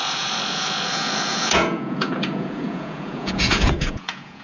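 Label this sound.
toaster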